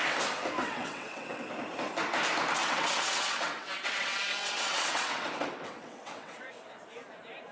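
A crowd of spectators shouting and cheering around a robot-combat arena, a dense wash of voices, loud for about six seconds and then dying down.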